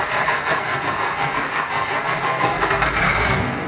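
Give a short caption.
Diesel engine of a 4.1 Limited Pro Stock pulling tractor cranking and starting.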